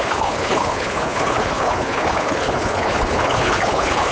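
Hatchery-raised juvenile steelhead trout splashing at the surface of a crowded raceway as they take feed pellets: a steady churning of water broken by many quick, small splashes.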